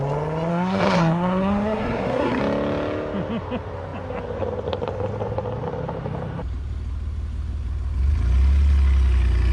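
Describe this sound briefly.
Three cars driving off in turn, each engine revving as it accelerates away, with the sound changing abruptly between them. First a white C7 Corvette's V8 rises in pitch as it pulls off.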